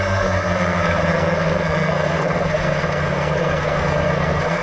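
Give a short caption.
Blade quadcopter's electric motors and propellers in flight, a steady buzzing hum heard from the GoPro on board, shifting slightly in pitch now and then.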